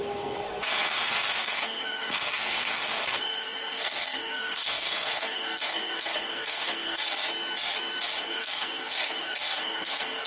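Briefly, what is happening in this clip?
Electric arc welding on metal.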